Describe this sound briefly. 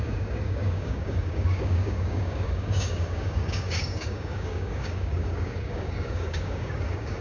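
Double-stack intermodal container train of well cars rolling past: a steady rumble of steel wheels on rail.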